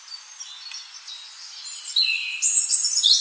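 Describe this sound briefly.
Songbirds singing.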